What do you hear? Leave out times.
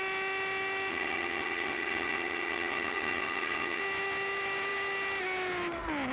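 Suzuki GSX-R1000 inline-four race engine heard from onboard at full throttle: the revs sag.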